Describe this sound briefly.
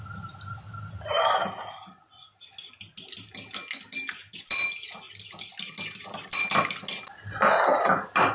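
Wet, sticky squishing and small clicks of hands pressing a soft mashed-potato and shredded-chicken mixture around a chicken drumstick bone over a steel bowl, with a faint steady hum underneath.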